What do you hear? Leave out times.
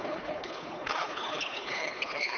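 Badminton rackets striking a shuttlecock during a doubles rally: a series of sharp hits with short high ringing tones after some of them, echoing in a large sports hall.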